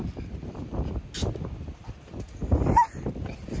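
Wind buffeting the phone's microphone in gusts, with a short indistinct vocal sound about three seconds in.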